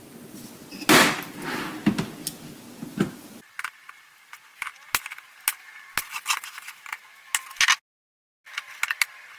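Plastic retaining clips of a laptop's bottom case snapping apart as a screwdriver pries along the seam: one sharp snap about half a second in, then a string of lighter plastic clicks and taps as the tool works along the edge.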